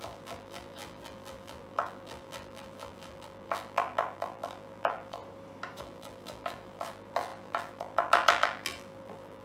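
Chef's knife chopping garlic on a plastic chopping board: a string of quick taps of the blade, with fast runs about four seconds in and just after eight seconds, the loudest near the end. A steady faint hum runs underneath.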